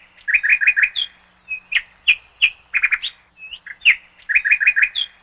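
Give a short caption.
Bird-like chirping.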